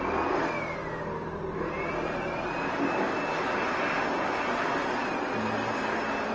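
Electric orbital sander running while pressed against plywood, a steady grinding noise with a motor whine that dips and rises as the load on the pad changes.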